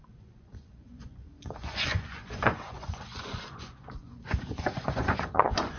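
Sheets of printed paper being handled and shifted about, making soft rustles with scattered short crackles and taps that start about two seconds in.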